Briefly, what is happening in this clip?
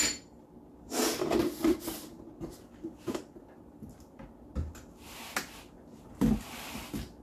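Dishes and utensils being handled, giving irregular clinks and knocks.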